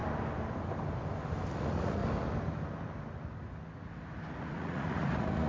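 Low rumble of city traffic ambience, as in a street field recording, sinking to its quietest about three and a half seconds in and swelling again near the end.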